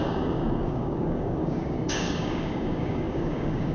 Construction fence, East End Calgary
contact mic on a construction fence in the East End district of Calgary which is facing rapid development
AB, Canada, 21 April 2010